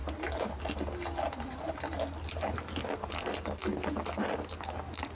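A goat chewing ripe jackfruit bulbs close to the microphone: quick, irregular wet crunching and clicking of its jaws, over a steady low hum.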